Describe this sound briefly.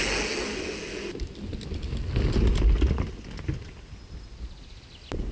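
A mountain bike rolling past close to a camera on the forest floor, its knobby tyres crackling over dry leaves and roots.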